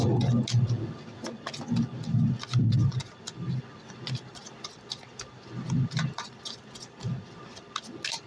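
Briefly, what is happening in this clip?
A tarot deck being shuffled by hand: soft, irregular rustling and light clicking of the cards.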